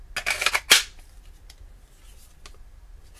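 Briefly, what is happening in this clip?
Knife handled in a hard Kydex sheath.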